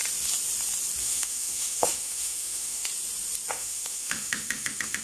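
Chopped mushrooms and olives sizzling in oil in a frying pan while a wooden spatula stirs them, scraping and knocking on the pan. A few single knocks, then a quick run of about eight taps near the end.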